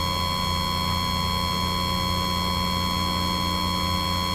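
Steady electrical hum and buzz in the sound system, a set of constant tones, low and high, with nothing else.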